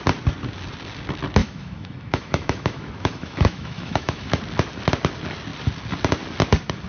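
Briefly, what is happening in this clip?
Fireworks display.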